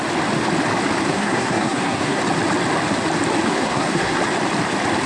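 Small creek running high after heavy rain, water rushing and splashing over rocks in a steady, even rush.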